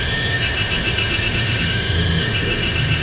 Lane TaoMi, Puli Township - Cicadas cry
Cicadas cry, Dogs barking
Zoom H2n MS+XY
Puli Township, 桃米巷52-12號